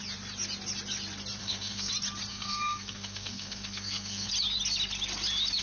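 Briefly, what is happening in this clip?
A Speke's weaver colony chattering.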